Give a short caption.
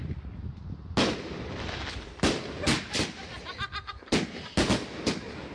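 Aerial fireworks going off.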